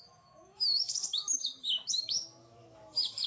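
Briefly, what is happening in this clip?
White-eye (pleci, Zosterops) singing: rapid, high twittering phrases made of short gliding chirps strung close together. The phrases come in runs.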